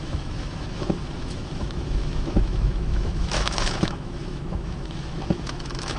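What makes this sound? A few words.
car driving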